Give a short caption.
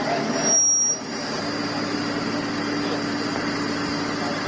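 Steady machine hum with a constant high whine.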